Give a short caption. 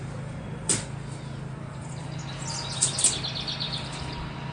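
Small birds chirping in short trills over a steady low hum, with a few light taps.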